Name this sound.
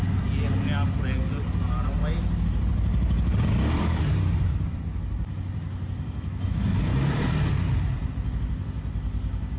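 motorcycle engine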